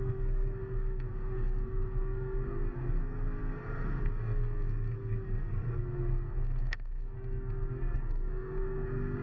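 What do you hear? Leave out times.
Chevrolet Camaro SS's V8 engine at speed on track, heard from inside the cabin, its revs repeatedly rising and falling with the throttle.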